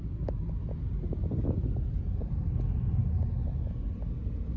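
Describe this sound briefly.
A car driving along a country road, heard from inside.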